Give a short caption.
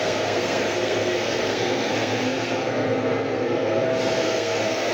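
Walk-behind drum floor sander running continuously, its motor giving a steady whine under the grinding hiss of the abrasive drum on a wooden floor.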